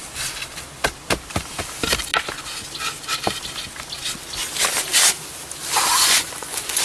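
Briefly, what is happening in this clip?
Hands working wet clay mud and handling a flat slab against a log wall: scattered soft knocks and sharp clicks.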